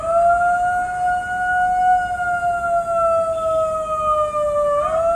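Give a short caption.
Wailing alarm siren rising and falling slowly in pitch, the signal of an earthquake drill.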